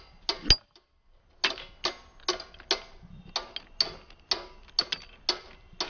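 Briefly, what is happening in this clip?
Trackmen's steel hammer and crowbars striking the rail and its fastenings.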